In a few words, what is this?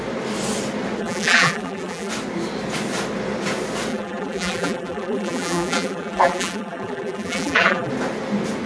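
knocks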